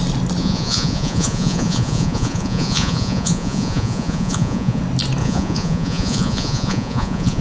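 A person chewing a mouthful of soft beef, rice and nacho-cheese burrito, with scattered small wet mouth clicks. A steady low hum runs underneath.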